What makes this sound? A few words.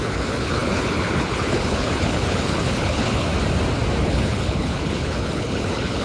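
ocean waves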